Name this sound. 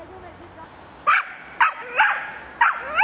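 dog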